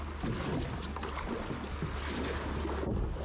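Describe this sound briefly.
A kayak being paddled through a river rapid: rushing water with many short splashes and knocks, over a steady low rumble of wind on the microphone.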